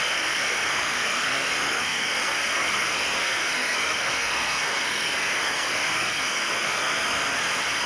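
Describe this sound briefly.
Trail motorcycle engine running close by, a steady, loud, even noise that does not change.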